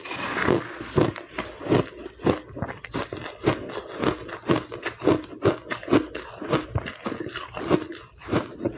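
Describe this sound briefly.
Close-up chewing of powdery blender-crushed ice.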